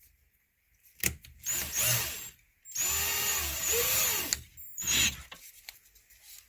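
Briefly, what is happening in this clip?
Electric hand drill run in several short bursts, its motor speed rising and falling with the trigger.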